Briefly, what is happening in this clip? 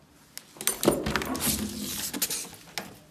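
Rustling and knocking of a padded paper mailer being handled.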